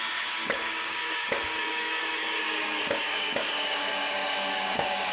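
Cordless drill/driver running steadily, driving a long wood screw into a pine 2x4, with a few light clicks; the motor stops at the end.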